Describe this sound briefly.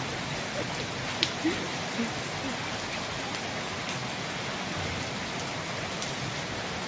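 Steady rain falling on wet courtyard paving.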